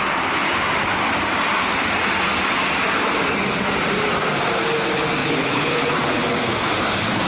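Twin-engine jet airliner's engines roaring steadily as it rolls out along the runway after landing. A faint high whine slowly falls in pitch.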